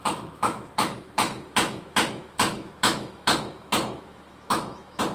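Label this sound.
hammering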